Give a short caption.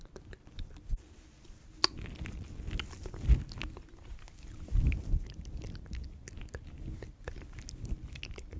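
Close-miked ASMR mouth sounds and finger movements: irregular small wet clicks and crackles.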